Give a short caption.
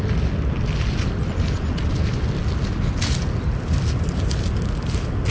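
Footsteps crunching through dry leaf litter, irregular crisp rustles as a hiker walks past, over a steady low rumble.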